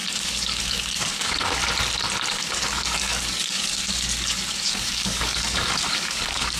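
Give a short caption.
Breaded chain pickerel pieces sizzling as they fry in a pan of hot fat, a steady hiss that flares louder a few times as more pieces are laid into the pan.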